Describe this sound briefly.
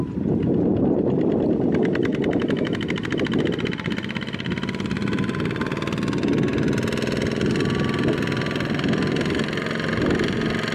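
Single-cylinder diesel engine of a two-wheel walking tractor running steadily while pulling a loaded trailer across a harvested rice field.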